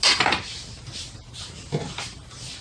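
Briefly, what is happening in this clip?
Scattered clicks and knocks of hard plastic parts being handled and fitted into an opened hot glue gun housing.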